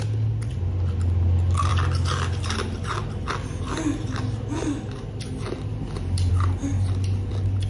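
Close-up crunching and chewing of crisp food, an uneven run of crunches over a steady low hum.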